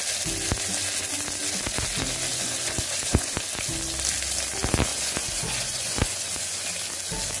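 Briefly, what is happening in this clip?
Sliced onions sizzling as they fry in hot oil in a pressure cooker, stirred with a spoon that scrapes and knocks against the pot now and then.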